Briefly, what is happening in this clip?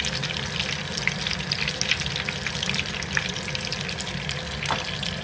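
Paneer-stuffed bread rolls deep-frying in hot oil on a high flame: a steady sizzle full of fine crackling pops, with a few taps and scrapes of a slotted steel skimmer lifting them out. A steady low hum runs underneath.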